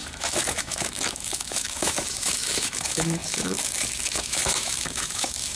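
Clear plastic shrink-wrap on a cardboard box crinkling and tearing as it is picked and peeled off, in irregular crackles with a sharper snap about four and a half seconds in.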